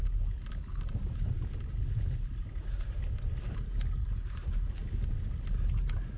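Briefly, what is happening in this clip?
Bike with knobby tyres rolling over grass, a steady low rumble mixed with wind on the microphone, broken by a few sharp clicks and rattles.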